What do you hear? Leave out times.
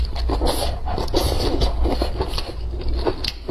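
Close-miked eating: chewing mouthfuls of rice and blistered green chili peppers, with many short clicks and scrapes of wooden chopsticks against a ceramic bowl.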